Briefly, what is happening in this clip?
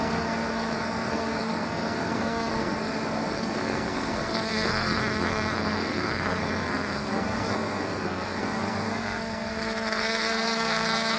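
A drone's motors and propellers, heard from the onboard camera: a steady whine made of several tones that shifts in pitch a few times as the motor speed changes.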